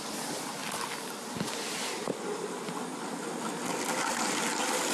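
Battery-powered Lego train motor whirring steadily as the high-speed passenger train runs along plastic track, with a few sharp clicks in the first half. It grows louder about three and a half seconds in as the train passes close by.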